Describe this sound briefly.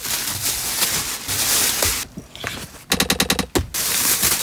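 Protective plastic seat covers being pulled off and bunched up, giving a dense run of crinkling and crackling.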